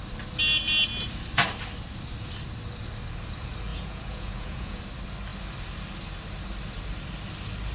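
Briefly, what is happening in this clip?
Diesel engines of a crawler excavator and Shacman dump trucks running steadily, with crushed stone now and then clattering into a steel truck bed.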